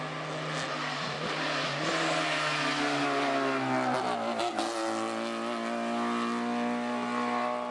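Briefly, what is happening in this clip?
Small Fiat 500 hill-climb race cars at full throttle. Each engine note climbs in pitch and drops back again and again through its gear changes as the cars go by one after another.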